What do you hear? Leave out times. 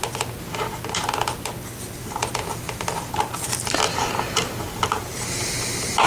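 Hand-handling sounds: plastic spring clamps clicking and a wooden measuring stick scraping as they are fitted to a plastic engine mount, in scattered sharp clicks with quiet gaps between.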